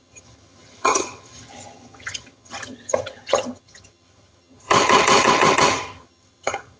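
Wooden spatula knocking and scraping against a metal baking pan as pasta is stirred and spread. Scattered knocks, then a quick run of about eight taps lasting about a second, the loudest part.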